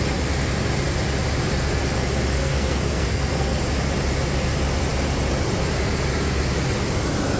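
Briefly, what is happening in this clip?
Cabin noise of an Ecureuil H125 (AS350 B3) single-turbine helicopter in flight: the main rotor and Arriel 2B turboshaft give a loud, steady drone.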